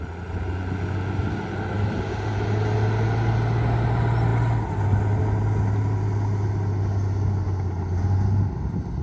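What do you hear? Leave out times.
Heavy diesel engine of earthmoving machinery running hard, its low engine note stepping up and down in pitch.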